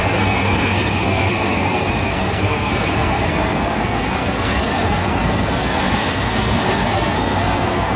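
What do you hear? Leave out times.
E235 series 1000 electric train running along the platform, with continuous wheel-and-rail noise.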